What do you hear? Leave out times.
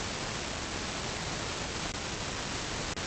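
Loud, steady static hiss: an even rush of noise, strongest in the upper range, with no other sound in it.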